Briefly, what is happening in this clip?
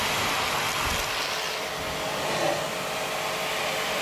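Pressure washer running steadily, its water jet hissing against the finned coil of a window air conditioner, with a faint motor hum underneath.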